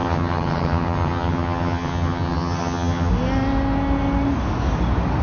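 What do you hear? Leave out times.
Steady rumble of road traffic from an elevated highway.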